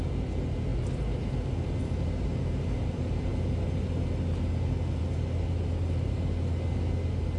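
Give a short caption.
Boeing 717-200 cabin noise during the climb after takeoff: a steady low rumble from its rear-mounted Rolls-Royce BR715 turbofan engines.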